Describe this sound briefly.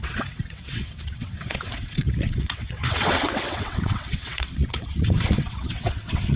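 A knife chopping small crabs on bare ground.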